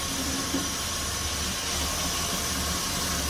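Water running steadily from a tap while hands are washed under it.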